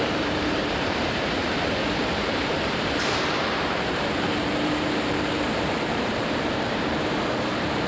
Bockenheim, Frankfurt am Main, Deutschland - frankfurt, fair, hall 9, moving staircases
Inside the fair hall 9. The sound of a big 4 level high double moving staircase rolling empty in the early morning hours.
soundmap d - topographic field recordings and social ambiences
Germany, 23 March 2012, 07:15